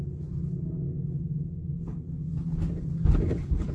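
A wall light switch clicks once at the start, over a steady low hum in a small room. About three seconds in come a few soft, low footsteps approaching.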